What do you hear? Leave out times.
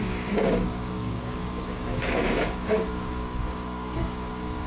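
Makeup airbrush spraying onto the eyelids.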